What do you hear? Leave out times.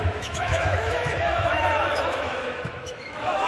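Arena sound of a volleyball rally: the ball being struck and landing with several thuds over a noisy, shouting crowd.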